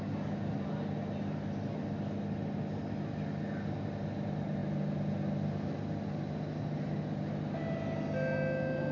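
Steady low hum of a stationary C151 train car's onboard equipment and ventilation, with several steady tones coming in about seven and a half seconds in.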